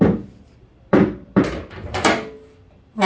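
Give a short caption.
Hand tools knocking and clanking on the metal side-skirt mounting bracket under a car's door sill while the bracket is being adjusted.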